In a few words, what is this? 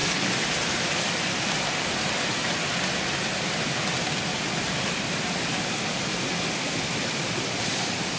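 background noise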